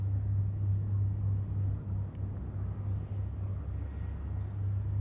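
Steady low drone of a pilot boat's engine running at speed, over a steady background hiss.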